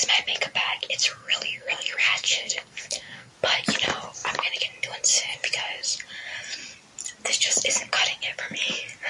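A girl whispering softly, with short pauses between phrases.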